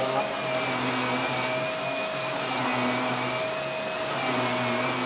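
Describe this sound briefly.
Bagless upright vacuum cleaner running steadily with a high motor whine, pushed back and forth over a rug and sucking up scattered rice grains.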